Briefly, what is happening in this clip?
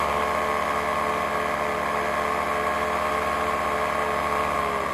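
Paramotor engine and propeller running steadily in flight, loud and even.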